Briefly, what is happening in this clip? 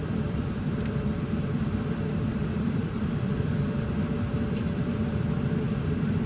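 Boeing 787-8 Dreamliner cabin noise in flight: a steady low rumble with a faint steady hum above it.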